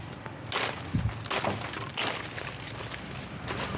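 A knife chopping into bamboo stems: three sharp chops about two-thirds of a second apart, with a duller thud between the first two.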